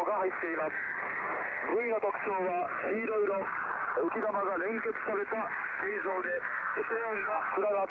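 A Japanese announcer's voice from the fisheries coastal radio station JFE, received on 8761 kHz upper sideband shortwave on a JRC NRD-545: continuous speech, thin and telephone-like with the highs cut off.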